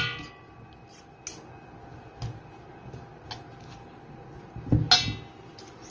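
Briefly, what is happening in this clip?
Two metal forks tossing shredded cabbage in a stainless steel bowl.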